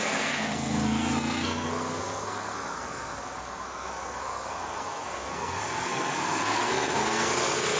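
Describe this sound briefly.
Car engines revving and driving past, their pitch rising and falling again and again.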